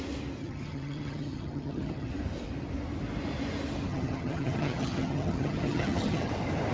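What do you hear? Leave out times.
BNSF double-stack intermodal freight train passing through a station: the diesel locomotive's air horn sounds as it approaches.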